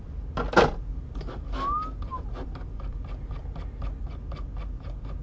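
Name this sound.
clicks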